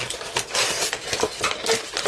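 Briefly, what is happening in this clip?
Origami paper crinkling and rustling under the fingers as it is folded and creased by hand: a faint, irregular run of small quick crackles.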